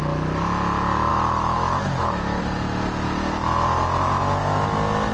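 Ducati XDiavel's V-twin engine accelerating hard from a stop, its pitch rising through the gear, dropping at an upshift a little over one and a half seconds in, then climbing again, with another shift near the end.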